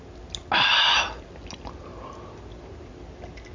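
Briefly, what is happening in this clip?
A man drinking water from a glass mug: quiet gulps, swallows and small mouth clicks.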